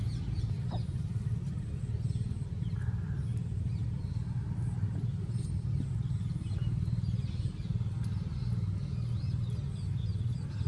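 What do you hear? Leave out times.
A steady low rumble.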